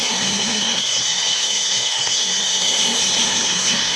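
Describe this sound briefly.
Large vertical band saw running, its blade cutting through small blocks of wood. A steady, high hiss that swells at times.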